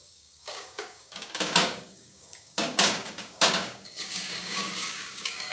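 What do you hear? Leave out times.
A spoon scraping and knocking against the inside of an aluminium pressure cooker while fried pork cracklings are scooped out of the hot fat. Among the scrapes come four sharp clanks.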